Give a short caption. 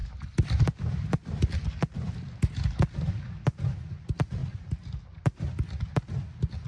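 Aerial firework shells bursting in a rapid barrage of booms and crackling.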